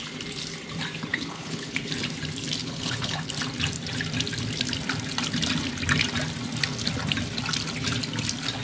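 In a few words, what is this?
running water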